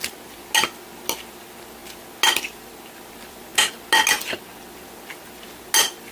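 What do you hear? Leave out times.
Metal spoon clinking against a cut-glass bowl while stirring a chopped banana-flower salad: a dozen or so sharp, irregular clinks, some much louder than others.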